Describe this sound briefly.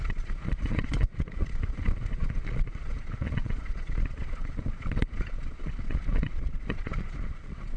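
Mountain bike (a Giant Trance X3) riding fast over a rocky, gravelly dirt trail, heard from a chest-mounted GoPro: continuous wind rumble on the microphone with a constant clatter of knocks and rattles from tyres and bike over stones.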